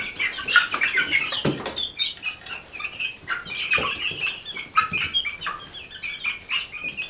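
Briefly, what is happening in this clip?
Chickens clucking and chirping, many short calls one after another, with a few short thumps or rustles among them.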